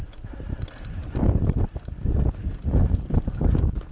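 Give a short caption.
Mountain bike ridden over grass and a bumpy dirt track, heard from a camera on the bike or rider.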